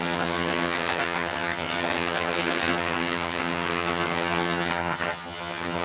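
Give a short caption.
Wind buffeting the microphone and water rushing along the hull of a sailboat under sail: a loud, steady rushing noise with a few faint knocks.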